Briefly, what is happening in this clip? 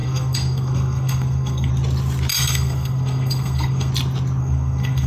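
Light clicks and rustles of hands arranging fresh greens and vegetable stems in a woven basket.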